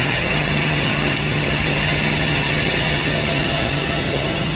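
Steady rushing noise of wind and surf on an open beach.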